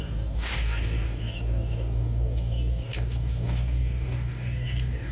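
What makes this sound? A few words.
engine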